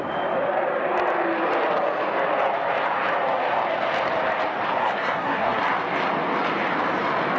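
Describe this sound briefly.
Avro Vulcan XH558's four Rolls-Royce Olympus turbojets running loud and steady as the delta-wing bomber banks overhead.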